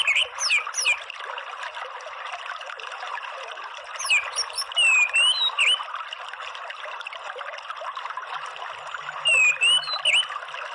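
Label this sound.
thrush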